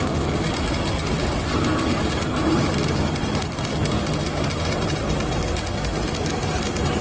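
CO2 MIG welding arc crackling steadily while a vertical-up (3G) weld is run.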